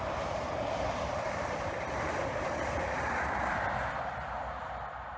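Train passing at speed: a steady rushing noise of wheels on rails that swells again about three and a half seconds in, then fades as it draws away.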